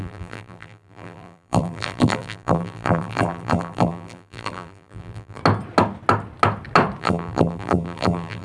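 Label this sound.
hand tool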